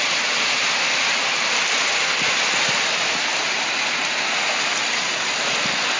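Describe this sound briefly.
Heavy rain pouring steadily in gusty wind, a constant even rush of water.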